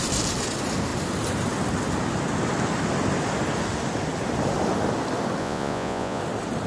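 Steady rushing noise of wind and surf on a shingle beach.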